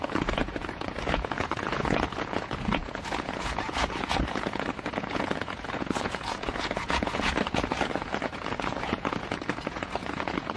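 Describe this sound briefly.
Folding knife cutting vegetables on a wooden cutting board.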